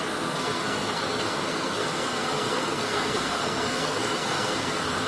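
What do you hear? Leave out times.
Honda Accord V6 engine idling steadily, with a constant rushing noise over it.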